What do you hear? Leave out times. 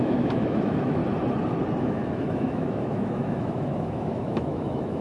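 Jet airplane flying past, a steady engine rumble with a faint high whine that slowly fades as the plane moves away toward the runway.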